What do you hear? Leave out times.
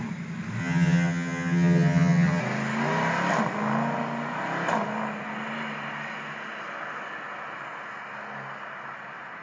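Mercedes-Benz SLS AMG Black Series's 6.2-litre V8 pulling away and accelerating hard.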